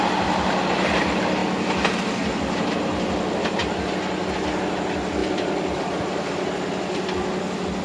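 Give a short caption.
Diesel-hauled passenger train pulling away: the rumble and clatter of the coaches' wheels on the rails fades steadily as the last coach passes and the train recedes, leaving a distant steady drone.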